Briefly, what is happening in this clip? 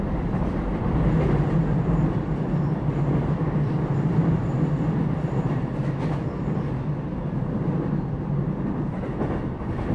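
JR East E233 series 5000 subseries electric train running at speed, heard from inside the car.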